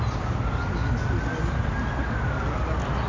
Avenue de la Gare, Goussainville, France - Site 4. Le Crould. chemin. 2
Ateliers Parcours commente Ambiances Avec les habitants de Goussainville le Vieux Village. Hyacinthe s'Imagine. Topoï. Alexia Sellaoui Segal, Ingenieur du son
June 2018